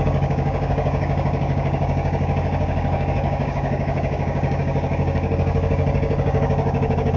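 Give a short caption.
A fishing boat's engine running steadily under way, with a fast even pulse.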